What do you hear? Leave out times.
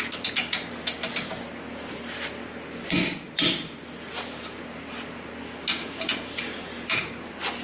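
A socket ratchet clicks in quick runs as the steering box mounting bolts are wound in through the frame.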